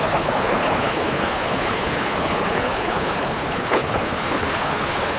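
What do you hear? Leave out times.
Steady rushing of water and wind buffeting the microphone, with no clear engine note.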